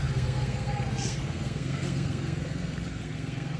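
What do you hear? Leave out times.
A steady low motor hum with a slowly drifting pitch, with faint voices in the background.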